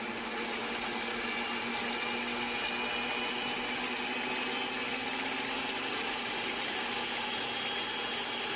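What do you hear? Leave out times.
Sunbeam MixMaster Heritage Series stand mixer motor running with its two beaters whipping cold heavy cream in the steel bowl. It makes a steady whine that climbs slowly in pitch and loudness as the speed is turned up toward 12.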